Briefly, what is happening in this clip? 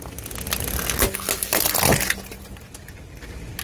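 Car tyre rolling over and crushing brittle objects.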